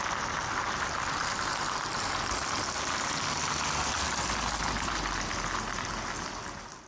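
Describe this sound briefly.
Vehicle engines idling with a steady low hum over a constant rush of road noise.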